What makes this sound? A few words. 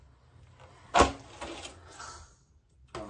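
wooden block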